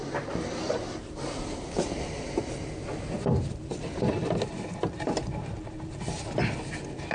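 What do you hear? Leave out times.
Scattered light knocks, taps and rubbing as a new plastic coolant tank is handled and worked into position against the radiator.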